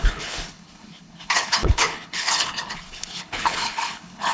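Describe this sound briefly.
Hand tools and parts being handled while working on an HMMWV's lower radiator hose: irregular metallic clinks, scraping and rubbing, with a few sharp knocks.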